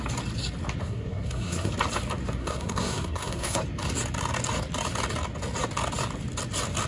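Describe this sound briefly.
Two pairs of scissors cutting paper sheets, making a steady run of small irregular snips along with the rustle of the paper being turned.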